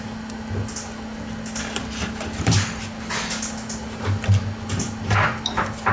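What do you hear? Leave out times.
Scattered small clicks and taps of a plastic spudger pressing and prying at an iPhone XS Max's internal connectors and flex cables, irregular.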